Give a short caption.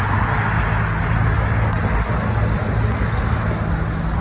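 Steady city traffic noise with a low, even engine hum from a nearby vehicle.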